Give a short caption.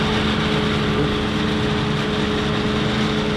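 New Holland FR9060 self-propelled forage harvester chopping maize at full work, its engine and chopper running with a loud, steady hum of several held tones.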